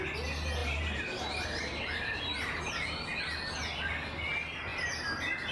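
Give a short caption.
Caged white-rumped shamas (murai batu) singing at once, a dense, unbroken chorus of quick gliding whistles and harsher calls, with a steady low hum underneath.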